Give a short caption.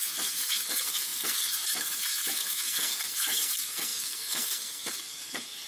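Espresso machine steam wand hissing into milk in a stainless steel pitcher.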